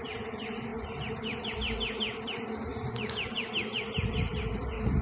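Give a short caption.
Asian honey bees (Apis cerana) buzzing steadily around their hives.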